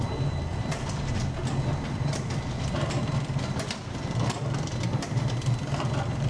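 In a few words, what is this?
packaging machine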